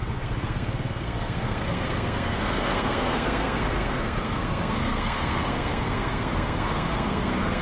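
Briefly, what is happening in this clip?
Motor scooter engine running steadily at low speed in slow city traffic, with a fine even pulsing and road noise.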